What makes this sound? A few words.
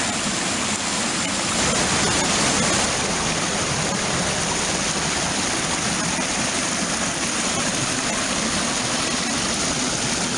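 creek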